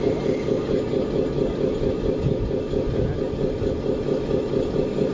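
Radio-controlled hydraulic dump truck running while its tipper bed is raised to dump a load of soil: a steady, pulsing engine-like drone.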